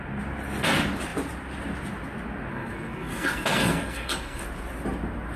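Two sharp metal knocks about three seconds apart, with a few lighter taps between: a steel drift or rod struck against the rusted hub of an Opel Corsa brake drum during hub removal.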